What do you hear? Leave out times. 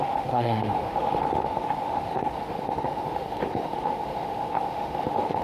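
Rain dripping and pattering, with many scattered sharp drip taps over a steady wash of noise.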